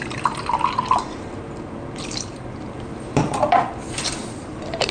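Apple cider vinegar poured from a small glass into a blender container: a faint trickle about half a second in, then a couple of light clicks near four seconds as the glass is set down on the counter.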